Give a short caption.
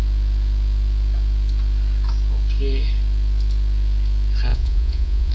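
Steady electrical mains hum with a ladder of overtones on the recording.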